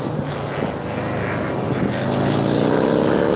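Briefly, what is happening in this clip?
Race motorcycle's V-twin engine coming hard into a corner. Its note falls as the bike slows.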